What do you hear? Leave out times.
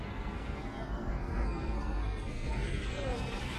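Steady hiss of rain and of car traffic on wet streets, with a constant low rumble underneath.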